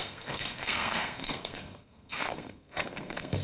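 Trading cards and foil card packs being handled and set down on a table: soft, irregular rustling and crinkling in short bursts with brief pauses.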